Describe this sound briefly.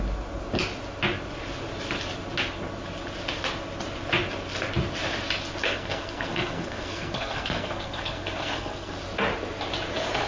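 Irregular light clicks and taps over a steady room hum.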